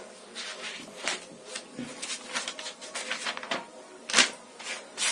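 Paper rustling as the pages of a textbook are leafed through, in irregular short bursts, the loudest about four and a half and five seconds in.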